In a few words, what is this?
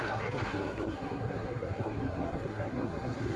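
motorcycle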